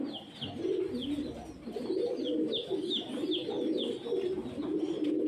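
Domestic pigeons cooing in a continuous low rolling murmur, with short high chirps from a bird repeating two or three times a second above it.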